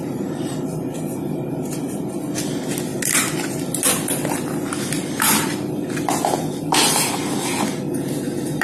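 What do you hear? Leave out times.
Hard ABS plastic earphone storage box being handled and opened: sharp plastic clicks and knocks from the latch and clamshell lid.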